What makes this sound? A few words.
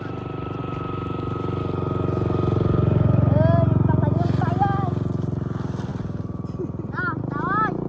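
motorcycle engine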